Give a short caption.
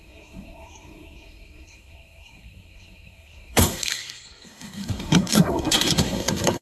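A single shot from a CZ452 bolt-action .22 LR rifle firing a Winchester subsonic round.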